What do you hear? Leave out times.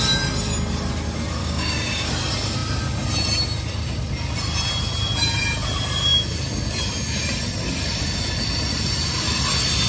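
A train rolling past with its wheels squealing on the rails. Several high, steady squealing tones sit over a continuous low rumble of wheels and cars for the whole stretch.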